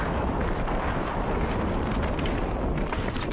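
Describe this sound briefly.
Wind rushing over the microphone of a mountain bike descending a loose, rocky dirt trail, with the tyres crunching on gravel and the bike knocking and rattling over stones throughout.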